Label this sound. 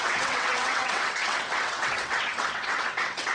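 crowd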